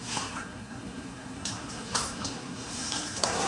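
Electric potter's wheel spinning with a faint steady motor hum, with a few soft wet drips and squishes of water on clay. The wet noise grows toward the end as wet hands begin pressing the lump of stoneware to center it.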